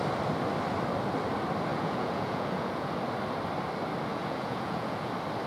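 Small sea waves breaking and washing up a sandy beach: a steady rush of surf.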